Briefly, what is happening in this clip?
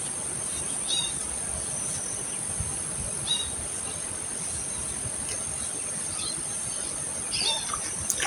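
Steady high-pitched insect drone with scattered short bird chirps.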